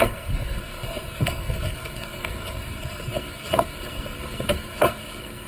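Thin plywood door panels knocking against a pine cabinet frame and the workbench as they are handled and set into the frame's grooves for a test fit: six sharp wooden knocks, the loudest about four and a half seconds in.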